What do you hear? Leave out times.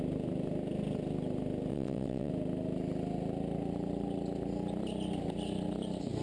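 Go-kart engine running hard, heard close from on board the kart. Its pitch falls off and climbs again several times as it slows and speeds up around the track.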